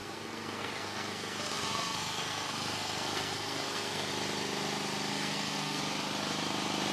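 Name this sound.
engine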